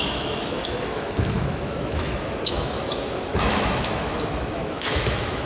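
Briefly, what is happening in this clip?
Badminton rally in a large hall: sharp racket strokes on the shuttlecock, thuds of the players' footwork, and brief high squeaks of court shoes on the floor.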